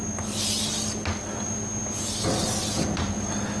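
Chalk scraping on a chalkboard in two faint strokes as a curve is drawn, with a light tap about a second in. A faint steady hum lies underneath.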